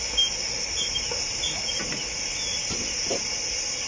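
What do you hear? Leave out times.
Steady high-pitched steam hiss from the standing RH&DR 15-inch-gauge 4-6-2 steam locomotive Green Goddess.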